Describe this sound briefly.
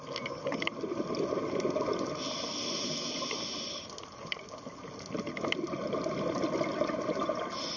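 Scuba diver breathing through a regulator underwater.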